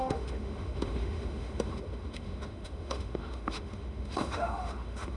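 Tennis balls struck by rackets and bouncing on a hard court: scattered sharp pops and knocks during doubles play, the loudest hit about four seconds in.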